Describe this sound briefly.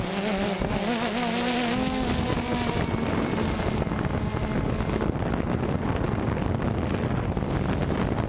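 DJI Phantom 2 quadcopter's motors and propellers buzzing, heard through its onboard camera, over a steady rushing noise. The pitch of the buzz dips and climbs back a few times as the throttle changes.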